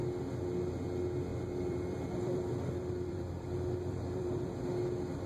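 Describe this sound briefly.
Cabin noise of a Boeing 717 climbing out after takeoff: the steady drone of its rear-mounted Rolls-Royce BR715 turbofans and rushing air.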